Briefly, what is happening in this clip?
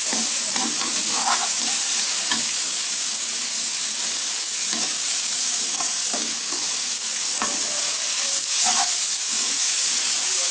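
Chopped lemongrass, garlic and shallots sizzling in hot oil in a nonstick wok, with a metal spatula scraping and stirring them; later the fried chicken pieces are tossed in with the aromatics.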